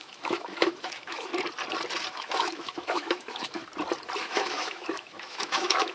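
Black liquid tar of bitumen dissolved in petrol being stirred in a bucket: irregular sloshing and splashing with small wet clicks, going on without a break.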